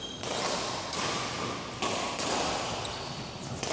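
Badminton rackets striking a shuttlecock in a rally: four or five sharp hits about a second apart, each ringing on in the echo of a large hall.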